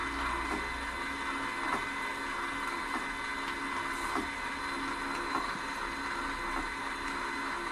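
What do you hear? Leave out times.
Zebra GK420d direct thermal label printer running continuously as it feeds out a strip of labels.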